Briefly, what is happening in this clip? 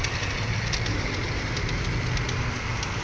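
Large-scale garden railway train running on its outdoor track: a steady low motor hum with light clicks from the wheels on the rails, slowly fading.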